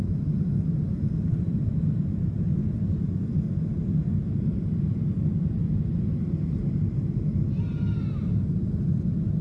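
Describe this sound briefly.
Boeing 737 airliner's jet engines at takeoff power, heard from inside the cabin over the wing: a loud, steady, deep noise through the takeoff roll and climb-out.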